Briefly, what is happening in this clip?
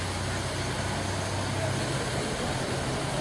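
Diesel railcar's engine running with a steady low drone as the railcar pulls away from the platform.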